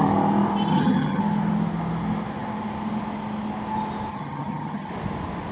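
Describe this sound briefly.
City road traffic: a steady hum of passing cars.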